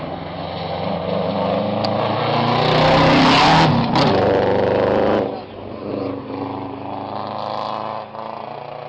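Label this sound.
rally car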